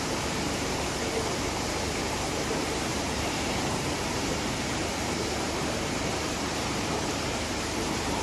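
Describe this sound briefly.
Steady rushing, water-like noise of aquarium tank equipment, water moving and bubbling without a break.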